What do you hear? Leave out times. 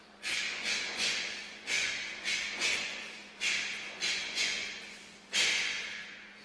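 A karate practitioner's sharp, hissing exhalations, one with each technique of a kata.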